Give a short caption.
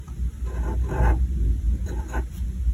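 Sharpie marker tip drawing short, faint, irregular strokes on a linoleum block, going over the pencil lines of a drawing.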